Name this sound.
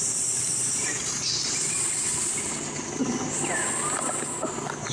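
insects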